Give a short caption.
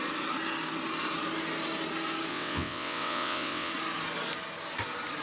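Battery-operated Avenue Coach toy bus running along the floor, its small electric motor and gears giving a steady whirring drone.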